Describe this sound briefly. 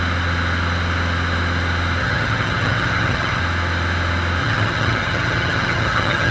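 Cessna 150's Continental O-200 four-cylinder engine and propeller droning steadily in flight, heard from inside the small cabin.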